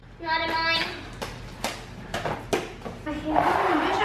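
Children's high voices: a drawn-out wordless call early on, more voices near the end. In between come four sharp clicks, about half a second apart.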